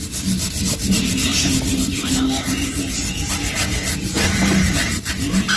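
Crayon scribbling back and forth on paper while colouring in, a rapid run of scratchy rubbing strokes.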